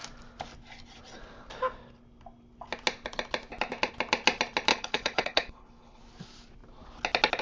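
Kitchen knife chopping zucchini on a wooden cutting board. A few scattered cuts come first, then two runs of quick, even knife strikes against the board, the second starting near the end.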